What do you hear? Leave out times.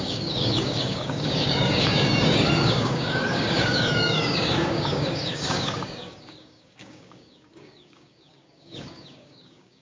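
Chickens clucking and small birds chirping.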